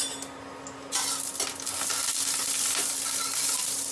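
Cumin seeds sizzling in hot oil in a pan as a tadka (tempering) begins, the sizzle starting about a second in. Two sharp knocks near the end.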